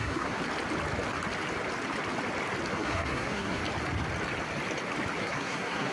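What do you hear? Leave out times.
River water running steadily, an even rushing noise with no change, with a few brief sharp clicks on top.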